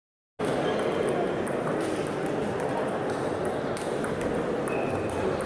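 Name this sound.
table tennis ball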